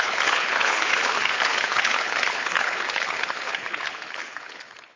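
Applause from many people clapping, fading out gradually and ending in silence near the end.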